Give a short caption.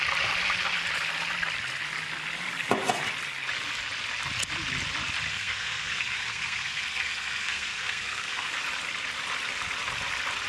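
Whole chickens deep-frying in a wide kadai of hot oil: a steady, dense sizzle.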